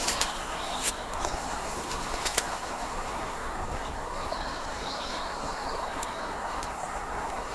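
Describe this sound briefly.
Birds chirping in the background over a steady hiss, with soft paper rustling and small clicks as double-sided tape is peeled and pressed onto a paper craft piece.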